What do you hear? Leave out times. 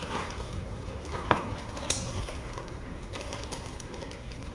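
Wrapping paper crinkling and tearing as a small present is unwrapped by hand, with a few sharp taps.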